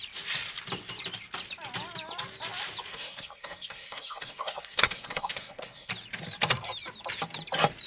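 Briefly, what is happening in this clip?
Chicks peeping.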